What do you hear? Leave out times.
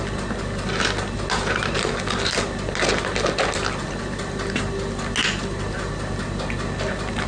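A cat eating from a bowl.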